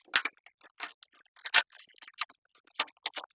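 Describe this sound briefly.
Irregular clicks, taps and scrapes of hands refitting the wiring and bottom cover on an electric water heater, with no steady running sound.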